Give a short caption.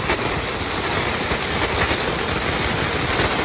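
A Jeep's engine running steadily, with wind noise on the microphone.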